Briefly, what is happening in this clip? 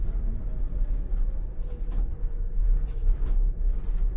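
ČKD Tatra T6A5 tram running along the track: a steady low rumble broken by irregular sharp clicks of the wheels on the rails.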